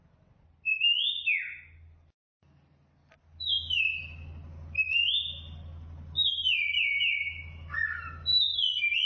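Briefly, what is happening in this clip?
Small bird chirping.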